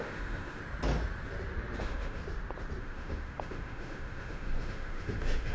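Handling noise from a handheld phone camera moving around a small room: a few scattered soft knocks and clicks, the sharpest near the end, over a steady low hiss.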